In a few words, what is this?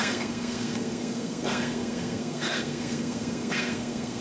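breathing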